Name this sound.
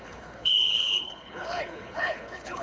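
signal tone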